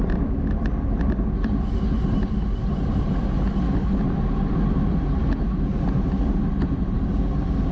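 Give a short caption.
Loud, steady wind noise on a bike-mounted action camera's microphone while riding at race speed.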